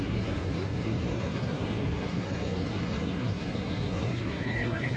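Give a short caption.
Waterfall and white-water rapids rushing in a steady, continuous roar of water.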